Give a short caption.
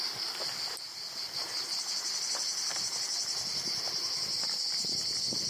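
A chorus of cicadas buzzing steadily.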